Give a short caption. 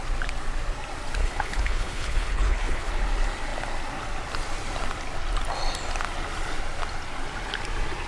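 Flowing river water rushing and splashing close to the microphone, a steady loud wash with a heavy low rumble underneath.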